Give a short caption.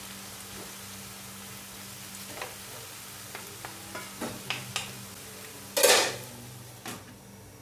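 Beef mince with onion, garlic and ginger sizzling in a wok while being stirred and turned with two wooden spatulas, with scattered scraping knocks against the pan.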